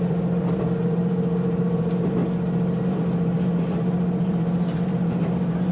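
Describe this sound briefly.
Diesel engine of a KiHa 185 series railcar, heard from inside the passenger car, running under power with a steady low drone.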